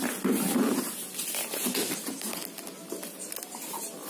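Large cardboard boxes being handled on the floor, with small hands patting and slapping on the cardboard. There are a few soft knocks over a light rustle.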